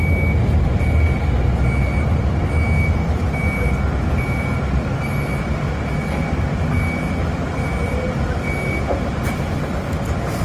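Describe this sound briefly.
Diesel engine of a large route bus running as it manoeuvres.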